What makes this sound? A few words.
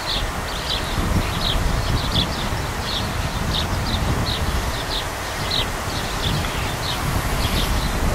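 animal chirping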